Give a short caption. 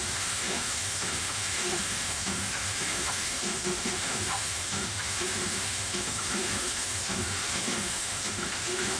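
Meat and vegetables sizzling in a frying pan as they are stir-fried, stirred with a wooden spatula and tossed: a steady frying hiss.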